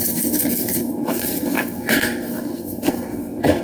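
Red pepper flakes shaken out of a spice shaker: a quick rattle of about seven shakes a second that stops about a second in, followed by two sharp clicks.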